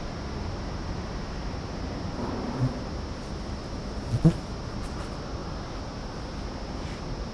Ascolto il tuo cuore, città, I listen to your heart, city. Several chapters **SCROLL DOWN FOR ALL RECORDINGS** - Windy afternoon on terrace in the time of COVID19: soundscape.
"Windy afternoon on terrace in the time of COVID19": soundscape.
Chapter CLIII of Ascolto il tuo cuore, città. I listen to your heart, city
Thursday January 14th 2021. Fixed position on an internal terrace at San Salvario district Turin, more then nine weeks of new restrictive disposition due to the epidemic of COVID19.
Start at 01:40 p.m. end at 02:03 p.m. duration of recording 33’05”
Piemonte, Italia, 14 January 2021, ~14:00